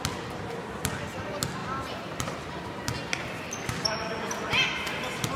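Basketball being dribbled on a gym floor: sharp, irregular bounces about once a second, over the chatter of spectators.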